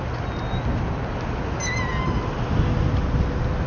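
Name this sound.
street ambience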